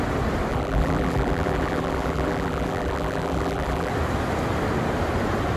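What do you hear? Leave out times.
Heavy thunderstorm downpour as the storm's main core arrives: a steady, even rush of rain with a constant low rumble underneath.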